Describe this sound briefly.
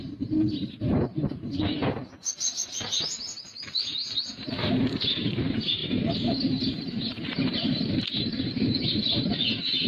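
Dawn chorus: many small birds chirping and singing at once in a dense, continuous twittering.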